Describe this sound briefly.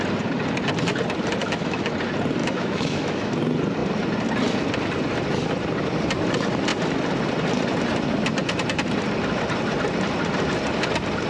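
Racing lawnmower heard from onboard, its engine running steadily with rapid even pulsing, mixed with rumble from the rough dirt and gravel track.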